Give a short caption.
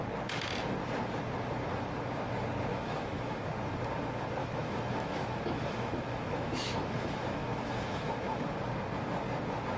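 Hand tools clicking and tapping against the plastic housing of a DeWalt angle grinder as its screws are worked, a few sharp clicks spread out, over a steady room hum.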